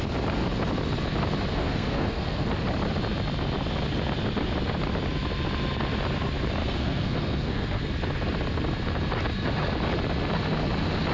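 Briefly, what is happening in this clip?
Kawasaki Z900RS Cafe's inline-four engine running at road speed under heavy wind rush over the microphone.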